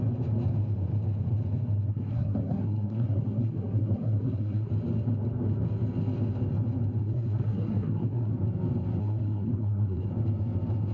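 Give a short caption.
TGV high-speed train running, heard from the driver's cab as a steady low rumble.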